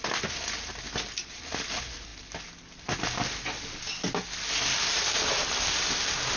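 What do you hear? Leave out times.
Packaging being handled while unboxing a computer case: a clear plastic bag crinkling and rustling, with scattered knocks and taps as the foam end caps and the case are moved.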